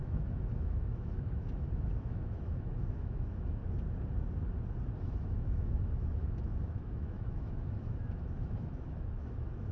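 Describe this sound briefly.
A car's engine and tyres on a snow-covered road, heard from inside the cabin through a dashcam: a steady low rumble.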